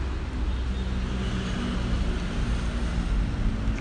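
An engine idling steadily: a continuous low drone that holds the same pitch and level throughout.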